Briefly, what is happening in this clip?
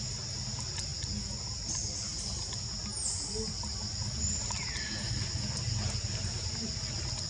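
Insect chorus: a steady high-pitched buzz, with a few brief falling calls up high.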